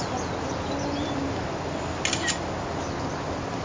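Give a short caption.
Outdoor ambience.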